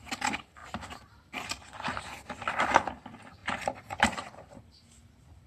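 Cardboard box with a plastic power adapter and cables in it being rummaged by hand: a run of rustles, knocks and scrapes that stops about four and a half seconds in.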